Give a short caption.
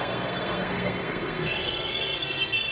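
Battered fritters sizzling in a kadai of hot oil, under busy street noise.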